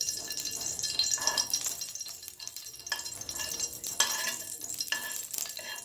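Ghee sizzling as it melts in hot soybean oil in a non-stick wok, with a flat spatula stirring and scraping across the pan in short strokes.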